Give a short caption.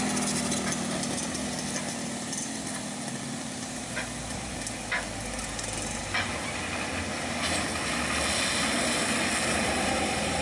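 Diesel engines of heavily loaded log trucks, a Hino among them, running steadily as they drive past on a dirt road.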